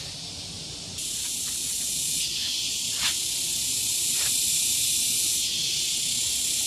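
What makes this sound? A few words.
hiss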